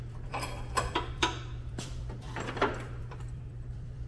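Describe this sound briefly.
Irregular metal clinks and knocks from work on the mounting pins and hangers of a riding mower's cutting deck, which sits on a floor jack.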